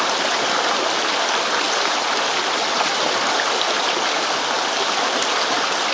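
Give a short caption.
Shallow forest stream babbling steadily, an even, unbroken rush of running water.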